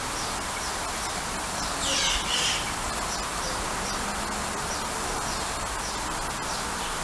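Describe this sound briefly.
Wild birds calling.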